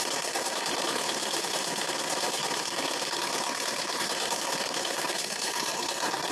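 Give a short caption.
Crosley treadle sewing machine, driven by a belt from the foot treadle, running steadily and stitching fabric: a rapid, even clatter of the needle mechanism that keeps up without a break.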